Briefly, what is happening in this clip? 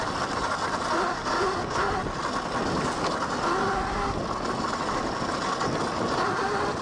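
Electric dirt bike ridden at speed over a rough dirt trail: a steady, loud rush of wind and tyre noise on the rider-worn microphone, with constant rattling and knocks from the bike over the bumps and a wavering whine that rises and falls with the throttle.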